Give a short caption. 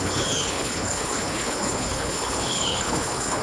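Chorus of crickets chirping in a steady high, pulsing trill.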